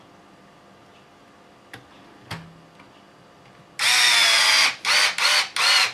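Cordless electric screwdriver driving a shock mounting screw into an RC car's chassis. After a couple of faint clicks, the motor whines for about a second, then runs in three short bursts as the screw is snugged down.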